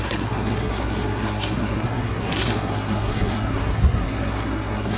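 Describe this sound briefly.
Steady low hum of room noise, with faint crinkling of plastic wrapping being handled and a couple of light knocks on the table.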